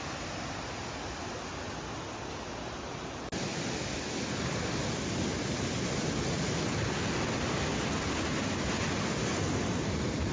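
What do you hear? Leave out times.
Rushing water of a mountain stream tumbling over stepped cascades.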